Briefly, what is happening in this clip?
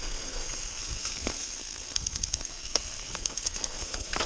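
Mountain bike riding fast downhill over a dirt and leaf-covered trail: tyres rolling on the ground, with repeated clatters and knocks from the bike over bumps.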